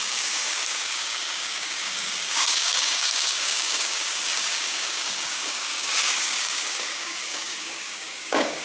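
Steady sizzling hiss from beef pieces heating in a clay tagine on the stove, swelling for a moment about two and a half seconds in. A single sharp knock comes near eight and a half seconds in, with two lighter taps after it.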